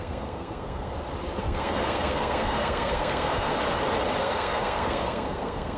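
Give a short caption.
Running noise of a BLS passenger train heard from inside the coach: a steady rumble and rush of wheels on rail with occasional faint clicks.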